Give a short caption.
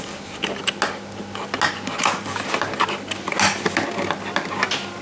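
Hands handling and working the plastic housing of a GHD 5.0 hair straightener: scattered sharp plastic clicks and light knocks with some rubbing.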